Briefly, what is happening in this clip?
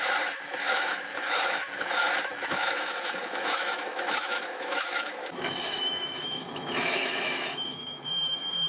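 Lathe tool cutting a cast-iron truck brake drum as it turns.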